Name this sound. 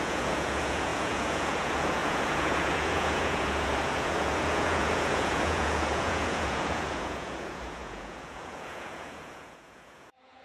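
ocean waves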